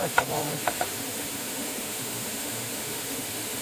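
A short spoken word and a single sharp tap in the first second, then a steady hiss.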